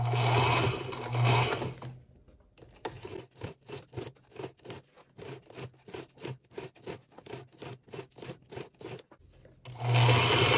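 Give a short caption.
Industrial sewing machine stitching through four layers of leather.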